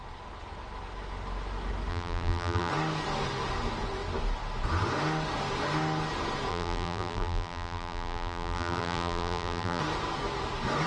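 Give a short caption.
2016 Jeep Grand Cherokee engine on a cold start, heard at the exhaust tip.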